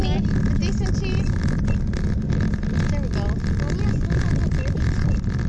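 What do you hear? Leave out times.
Wind buffeting the camera's microphone high up under a parasail, a steady low rumble throughout, with faint voices now and then.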